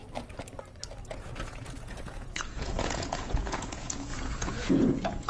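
Close-up eating sounds: chewing, with many small clicks and crinkles from handling spicy noodles and chicken with gloved hands.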